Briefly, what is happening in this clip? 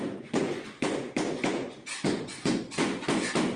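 Rubber mallet tapping a large porcelain floor tile to bed it level into the sand-and-cement mortar.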